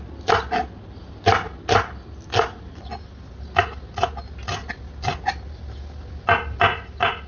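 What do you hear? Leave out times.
Chef's knife chopping on a wooden cutting board, dicing sausage and slicing spring onion.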